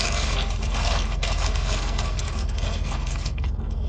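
Car engine idling, a steady low hum heard inside the cabin, with soft chewing over it.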